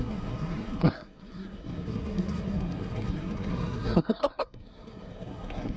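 Motorcycle riding noise, engine and wind, that drops off about half a second in as the bikes slow for a stop. A few quick engine revs sound around three and a half seconds in, after which the noise builds up again.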